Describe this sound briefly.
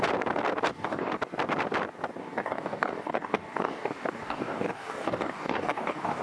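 Speedboat under way, heard from on board: steady engine noise mixed with rushing water and wind buffeting the microphone, with frequent short sharp knocks.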